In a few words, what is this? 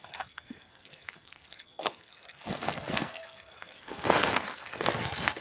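ash pouring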